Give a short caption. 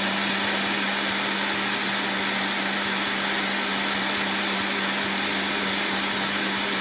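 Oster countertop blender running steadily, puréeing a liquid mix of boiled peanuts, shallots and garlic into a smooth sauce: a loud, unchanging motor whine over a dense churning hiss.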